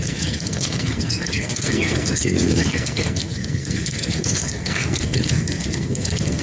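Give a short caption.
Hummingbirds at nectar feeders: many short, high, thin chips and squeaks from several birds chasing one another, over a low whirr of wings, with a few louder passes close by.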